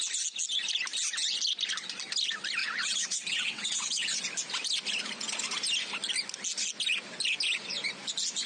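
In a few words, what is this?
budgie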